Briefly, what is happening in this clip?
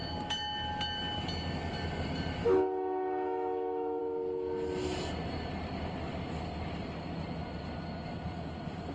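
CN diesel freight locomotive's air horn blowing long, long, short.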